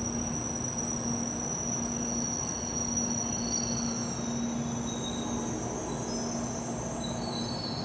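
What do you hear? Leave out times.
An N700A Shinkansen train running slowly into the platform and braking to a stop.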